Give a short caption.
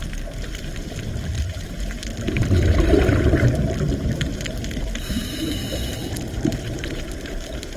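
Underwater ambience: a deep, steady wash of water with low calls that slide up and down in pitch.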